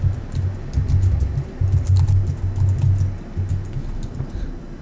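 Typing on a computer keyboard: a quick, irregular run of key clicks, over a low uneven rumble.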